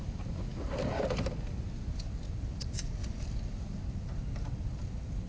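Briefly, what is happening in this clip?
Low wind rumble on the microphone, with scattered short metallic clicks and taps from a ratchet and hex socket working the pad pins of a motorcycle's front brake caliper.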